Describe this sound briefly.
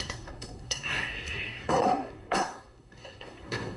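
Small plastic toy food pieces clicking and clattering as they are handled and packed into a small toy crate on a wooden table: scattered light clicks.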